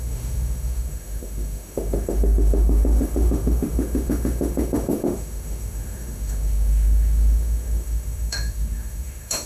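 Plastic shaker of powdered sugar shaken over a jar, a quick even rattle of about nine or ten taps a second lasting about three seconds. It is followed by a couple of light clicks.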